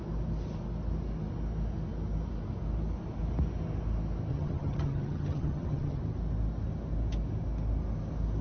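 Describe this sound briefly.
Air-conditioning outdoor unit running: a steady low machine rumble with a pulsing low hum.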